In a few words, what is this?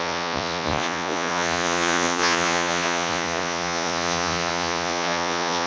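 river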